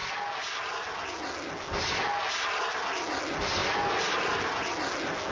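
A loud, steady roaring rush of noise, like a rocket motor in flight, with a few dull thumps about every two seconds. It cuts off suddenly shortly before the end.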